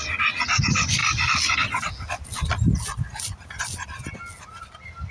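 English bulldog panting rapidly, loudest in the first two seconds, then easing into a few short snuffling clicks.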